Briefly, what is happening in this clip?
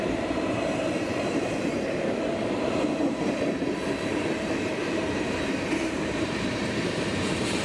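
Long freight train rolling past at close range, steel wheels running steadily on the rails.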